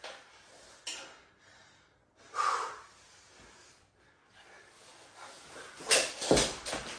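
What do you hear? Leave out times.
Mini hockey sticks clacking and a puck knocking on a hardwood floor, with knees and bodies scuffing across the boards.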